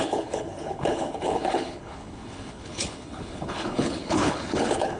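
A cooking pot and its pot-gripper clip being handled and set down in a hard plastic camp-kitchen organizer tray: scattered light clinks and knocks with some rubbing, the sharpest knock about three seconds in.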